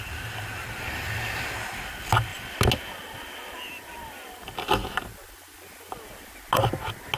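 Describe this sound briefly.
Wind rushing over the camera's microphone during a paraglider flight, with a few sharp knocks.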